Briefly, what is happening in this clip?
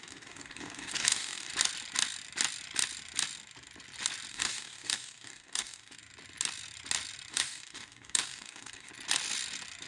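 Two battery-powered TrackMaster toy train engines straining against each other in a tug of war: their motors and gears hum while the wheels slip and clack on the plastic track in irregular sharp clicks.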